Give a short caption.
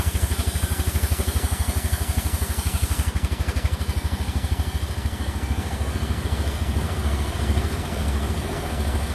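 Large log-sawmill band saw and its drive running steadily, with a low pulsing drone and a high hiss that comes and goes.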